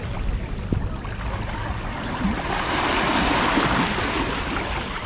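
Small sea waves washing at the edge of a pebbly beach, one wash swelling louder and fading away about two and a half to four seconds in.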